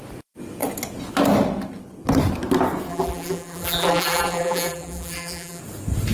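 A door being handled: two loud bangs about a second apart, then a longer scraping sound about three and a half seconds in, and a few soft thuds near the end.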